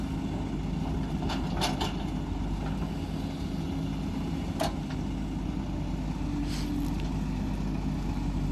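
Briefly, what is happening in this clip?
JCB backhoe loader's diesel engine running steadily while the backhoe arm digs and swings loads of soil, with a few sharp metallic clanks from the bucket and arm linkage.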